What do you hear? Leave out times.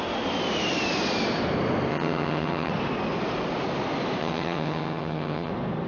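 Boeing 747's four jet engines running at climb power as the jet passes overhead.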